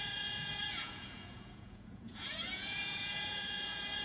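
A high electric whirring like a drill motor spinning up, heard twice for about two seconds each time; it rises in pitch as it starts, then holds steady before cutting off.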